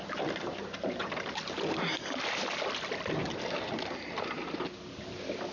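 Water splashing and sloshing around a small boat, with irregular knocks and bumps. The loudest burst comes about two seconds in.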